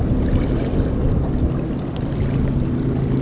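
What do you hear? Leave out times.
Wind rumbling on the microphone by open water.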